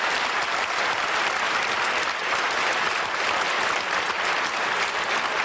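Theatre audience applauding in steady, sustained clapping.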